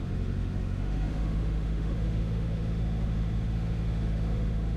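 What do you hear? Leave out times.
Mercedes-Benz MB-trac tractor's diesel engine running steadily under way.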